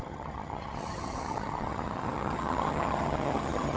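Rumble of a heavy road vehicle, growing louder over about three seconds and then holding steady.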